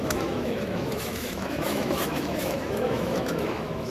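Indistinct background chatter of many people in a large hall, with scattered light clicks from an X-Man Galaxy v2 Megaminx being turned by hand.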